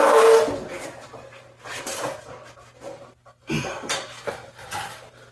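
Clanks and rattling from a Toro snowblower's metal auger housing being tipped up and handled. A loud clatter with a brief ring comes at the start, then a few lighter knocks.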